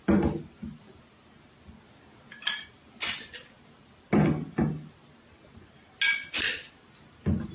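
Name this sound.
clinking objects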